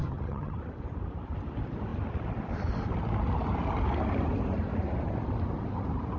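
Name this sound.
wind noise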